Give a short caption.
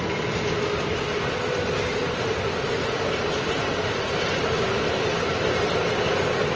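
Passenger railway coaches rolling past, a steady rumble of wheels on rail with a steady whine over it.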